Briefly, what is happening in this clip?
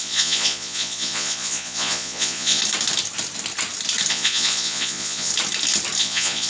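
A stream of water from a spout pouring into a barrel filled to the brim, a steady splashing gush into standing water.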